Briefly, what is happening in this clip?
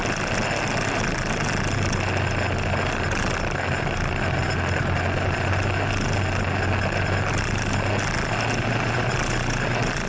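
Scooter engine running while riding.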